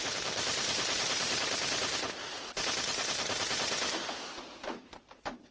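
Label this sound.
gunfire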